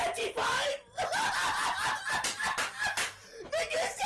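A man laughing hard and loud, in high-pitched, shrieking bursts of excitement, with a brief break about a second in.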